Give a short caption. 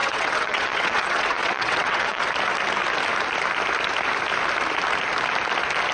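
A large audience clapping steadily in a big hall: a long standing ovation, dense and even throughout.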